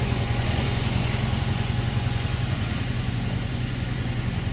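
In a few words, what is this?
car engine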